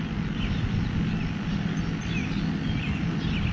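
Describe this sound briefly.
Small birds chirping repeatedly in short, high calls over a steady low rumble.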